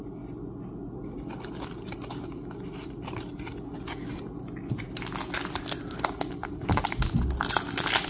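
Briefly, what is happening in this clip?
Foil wrapper of a Magic: The Gathering play booster pack being torn open and crinkled.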